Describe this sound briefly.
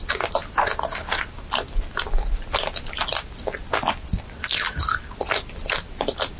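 Close-miked chewing and biting of a Krispy Kreme original glazed doughnut topped with whipped cream: a steady, irregular run of small mouth clicks and smacks, with a few louder bites.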